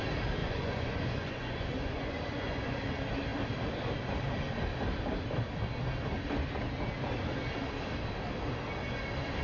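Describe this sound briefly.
Freight train of empty ethanol tank cars rolling past, its steel wheels clicking and clanking over the rail joints over a steady rumble.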